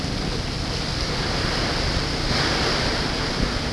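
Hurricane wind and driving rain: a loud, steady rush that swells for a moment a little past halfway.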